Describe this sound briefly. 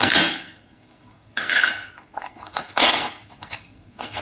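Clear slime being squeezed and pressed by hand in a glass dish: a string of separate wet squishes, plops and crackly pops, with short silences between them.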